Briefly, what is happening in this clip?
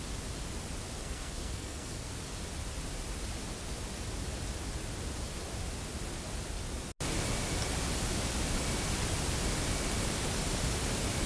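Steady hiss from a trail camera's microphone.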